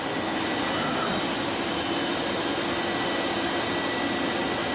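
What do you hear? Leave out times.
Colex SharpCut 5x5 flatbed cutting table running.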